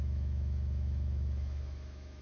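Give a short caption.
Subwoofer driven by a JL Audio 250/1 mono amplifier playing a loud, deep, sustained bass note.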